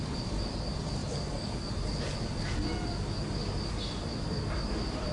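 A continuous high-pitched insect trill, holding one steady pitch, over faint low outdoor background noise.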